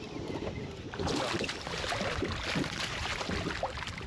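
Splashing and rustling of wet grass as a hooked bass is hauled out of thick vegetation and landed, with short knocks among it. It is busiest from about one to three seconds in.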